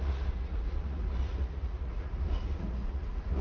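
Freight train of boxcars rolling past close by: a steady rumble and rattle of steel wheels on the rail, with a sharp knock near the end.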